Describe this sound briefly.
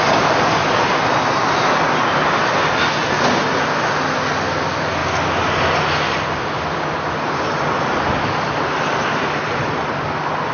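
Steady road traffic noise: a continuous low vehicle drone under an even rushing hiss.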